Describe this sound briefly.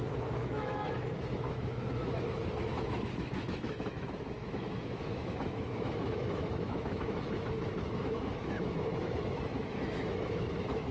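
Passenger coaches of an express train passing close at speed.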